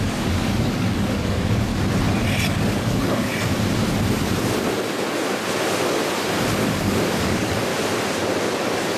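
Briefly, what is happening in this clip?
Wind buffeting the microphone and water rushing loudly from a fast boat's wake over choppy open water, with jet skis running nearby.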